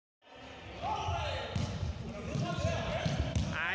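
Running feet thudding on a hard sports-hall floor, with players' voices calling out and echoing in the large hall; the sound starts about half a second in.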